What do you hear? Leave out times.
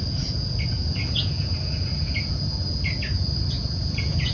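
A steady, high-pitched insect trill runs throughout.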